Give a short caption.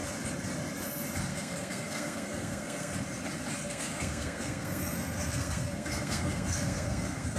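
Freight train's container wagons rolling steadily past, wheels clattering over the rails.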